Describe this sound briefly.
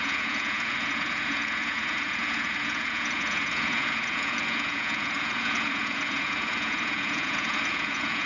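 Preceptor Ultra Pup ultralight in level cruise flight: its engine and propeller give a steady drone, mixed with the rush of passing air on the wing-mounted microphone.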